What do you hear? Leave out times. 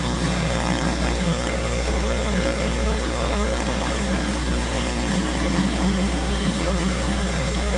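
Steady electrical mains hum with a buzz of many overtones, unchanging throughout.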